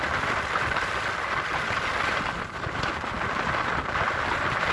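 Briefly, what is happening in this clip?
Steady rushing noise of a vehicle driving along a paved road, with wind and road noise and no clear engine note.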